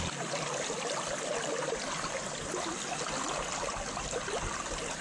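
Shallow stream water flowing steadily around the legs of someone wading in it, a continuous rushing trickle.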